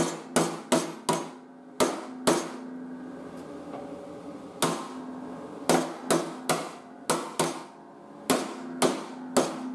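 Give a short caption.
Hammer blows on the sheet steel of a mower deck, knocking down a high spot.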